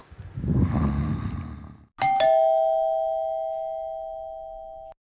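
A two-note ding-dong doorbell chime, the two strikes a fraction of a second apart, ringing on for nearly three seconds before it cuts off abruptly. Before the chime there is a short pitched sound, then a brief noise.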